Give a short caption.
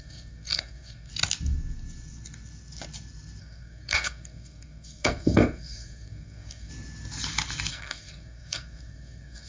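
A paper pattern and satin fabric being handled and pinned: short papery rustles, light clicks and taps.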